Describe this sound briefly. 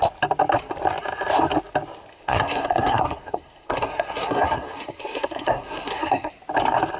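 Objects being handled: repeated irregular scraping and rubbing strokes, some with a squeaky tone, mixed with clicks and rattles.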